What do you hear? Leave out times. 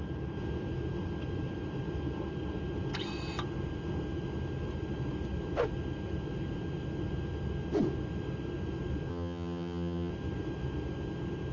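Steady rumble of airflow and engines on a Boeing 777-300ER flight deck on final approach, gear and flaps down.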